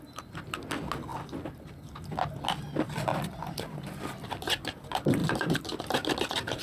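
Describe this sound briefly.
Close-up eating sounds: chewing and wet mouth noises as a soft paste is spooned from a bowl, with many sharp clicks of the metal spoon against the bowl and teeth.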